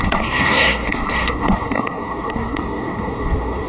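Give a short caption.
Small metal clicks and knocks from handling the parts of an antique Maxfield Agenoria sewing machine.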